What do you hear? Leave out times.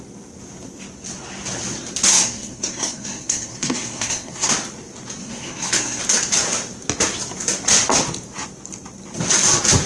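Plastic grocery bags and food packaging rustling and crinkling in irregular bursts as groceries are handled and sorted, with light knocks of boxes and cans.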